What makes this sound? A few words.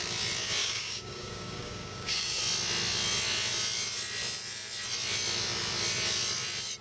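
buffing wheel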